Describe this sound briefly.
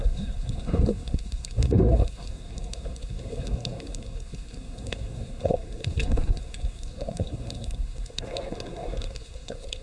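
Water sloshing and bubbling around a camera in the sea as it moves between the surface and underwater, broken by irregular sharp knocks and thumps.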